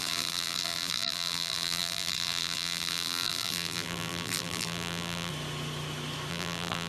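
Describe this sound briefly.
Sawmill saws cutting teak wood.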